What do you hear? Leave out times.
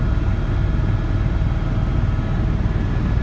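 Helicopter in flight heard from inside the cabin: a fast, low throb from the main rotor under a steady noise of engine and airflow, with several steady whining tones on top.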